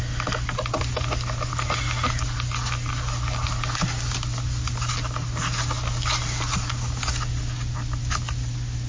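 Fingers pressing, rubbing and tapping on the clear acrylic door of a stamp positioning tool to press inked photopolymer stamps onto card: scattered light taps and soft rubbing, a few sharper ticks, over a steady low hum.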